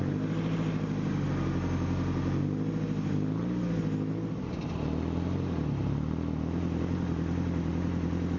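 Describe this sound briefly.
Nissan S14 Silvia's turbocharged SR20DET four-cylinder engine heard from inside the cabin, pulling through the gears.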